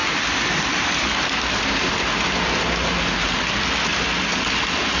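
Model trains running on the layout's track: a steady rattling hiss of small metal wheels on the rails, with a few faint clicks.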